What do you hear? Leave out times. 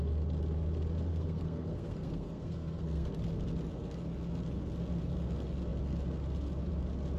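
A car being driven on a wet road, heard from inside the cabin: a steady low engine rumble under a hiss of tyres on wet asphalt.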